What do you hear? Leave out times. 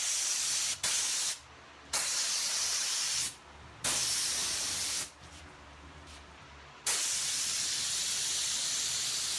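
Air-fed paint spray gun spraying lacquer primer: loud hissing bursts of air and atomised finish, starting and stopping sharply as the trigger is pulled and released, about seven passes.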